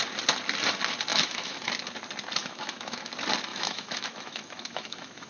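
Plastic bag of shredded mozzarella cheese crinkling as it is handled and tipped, with many irregular sharp crackles.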